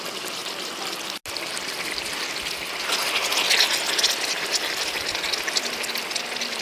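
Broth boiling hard in a large wok, bubbling and hissing, with splashing and dripping as whole boiled chickens are lifted out with metal tongs; it grows louder for a moment around two and a half to three and a half seconds in. The sound drops out for an instant about a second in.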